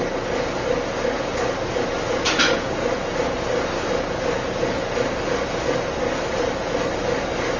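A steady mechanical hum with a constant mid-pitched tone, and a brief hiss about two seconds in.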